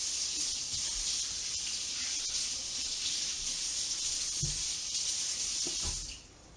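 Water running steadily from a faucet as hands are washed, shut off about five and a half seconds in; a few faint knocks follow.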